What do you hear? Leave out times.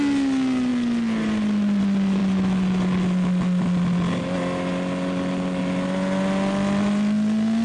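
Sport motorcycle engine at a track day.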